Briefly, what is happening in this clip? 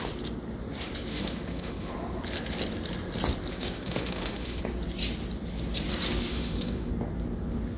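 Small metal jingling and clinking in short, irregular clusters as someone walks, over a low steady hum.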